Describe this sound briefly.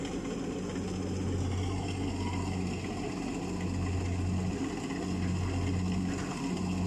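Rice combine harvester's engine running at work in the field.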